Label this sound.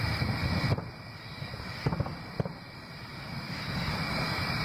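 fireworks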